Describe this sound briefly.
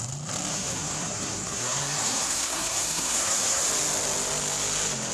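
Nitrous-fed Pro Modified Monte Carlo drag car's V8 at full throttle.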